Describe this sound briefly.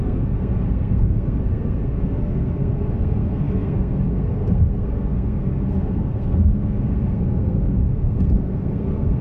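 Haval Jolion crossover on the move: steady low engine and road rumble, with a few brief bumps along the way.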